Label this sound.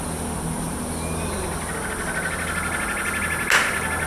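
animal chirping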